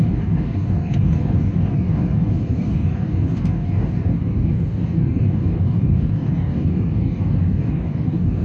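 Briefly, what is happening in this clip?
Steady engine and airflow noise heard inside a jet airliner's cabin during the approach to land.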